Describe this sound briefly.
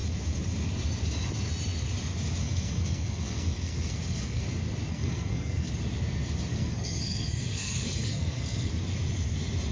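Freight cars rolling steadily past on the rails, a continuous low rumble of wheels and trucks, with short high-pitched wheel squeals a few times along the way.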